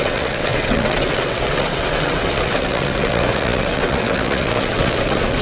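A car running, heard from inside its cabin while driving in the rain: a steady low engine hum under an even hiss from the wet road and rain.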